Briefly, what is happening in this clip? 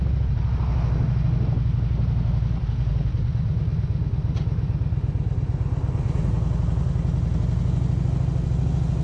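Harley-Davidson touring motorcycle's V-twin engine running as the bike rides at town speed, with a steady low note.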